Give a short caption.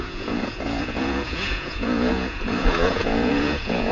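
KTM 250 XC-W two-stroke dirt bike engine, heard on board, revving up and down over and over as the throttle is opened and closed.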